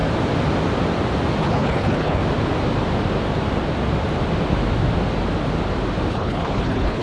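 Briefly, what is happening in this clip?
Ocean surf breaking and washing in: a steady, even wash of noise with no single wave standing out.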